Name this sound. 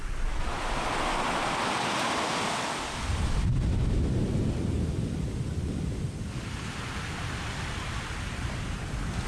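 volcano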